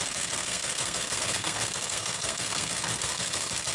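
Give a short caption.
Lorenz Lo15 teleprinter printing from punched tape: a steady, rapid clatter of type strikes as it types out lines of text on its paper roll.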